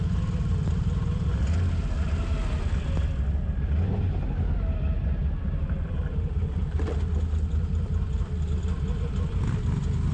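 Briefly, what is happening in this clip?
An ATV engine running at low revs that rise and fall slightly, with a few brief knocks.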